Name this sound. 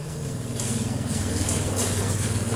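engine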